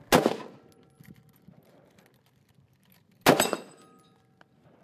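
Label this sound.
rifle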